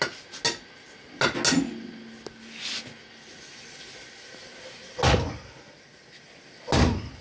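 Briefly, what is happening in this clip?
A blade chopping into a coconut's hard shell: a series of sharp, irregular hacks.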